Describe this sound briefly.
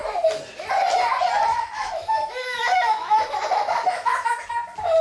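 Young children laughing with delight, almost without pause.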